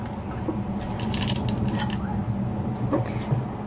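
Parchment paper being pressed and smoothed into a metal loaf pan by hand: faint, scattered crinkling and rustling with a few light ticks.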